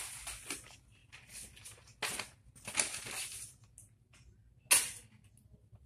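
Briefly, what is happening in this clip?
A sheet of newspaper rustling and being slashed through by a sharp kitchen knife in a sharpness test: several papery swishes.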